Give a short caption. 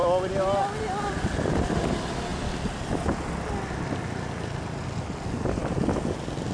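Motor scooters running along a road, heard from one of them.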